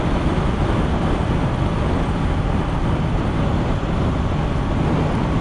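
Steady wind rush and road noise riding a 2022 Honda CB500F at about 100 km/h on a naked bike with no wind deflection, the bike's parallel-twin engine running underneath.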